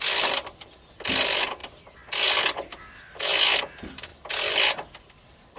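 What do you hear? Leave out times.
Ratchet wrench tightening a nut on a bolt through the coop's floor plate into the trailer chassis, worked from underneath: a few sharp clicks.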